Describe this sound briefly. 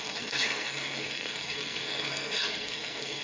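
Eggplant and pork sizzling steadily as they stir-fry in a metal wok.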